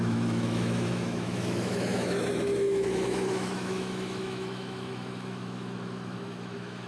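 Road traffic: a car passes at the start, then a tanker truck's diesel engine passes and pulls away up the road. The sound is loudest about three seconds in and fades after that.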